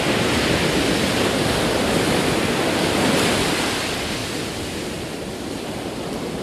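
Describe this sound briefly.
Ocean surf breaking and washing up a sandy beach, the rush of water swelling and ebbing with each wave.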